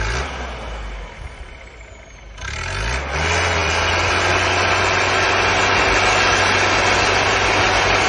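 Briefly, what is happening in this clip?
4x4 pickup's engine running hard as it pushes through deep snow.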